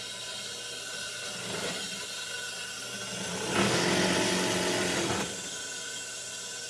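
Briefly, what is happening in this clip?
Industrial single-needle sewing machine.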